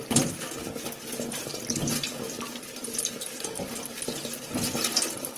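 Tap water running into a stainless-steel kitchen sink and splashing unevenly as hands scrub and rinse relaxer out of wet hair held under the stream.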